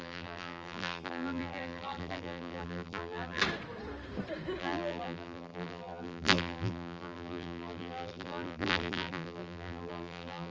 On the main street of the village during the annual city summer flee market in the early evening. The streets are closed for the traffic. The sounds of people packing their stands.
soundmap nrw - social ambiences and topographic field recordings
9 September 2012, ~18:00